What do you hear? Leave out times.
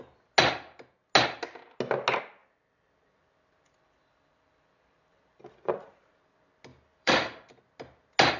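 Small hammer striking a platinum bar on the steel anvil face of a bench vise, forging it toward square wire.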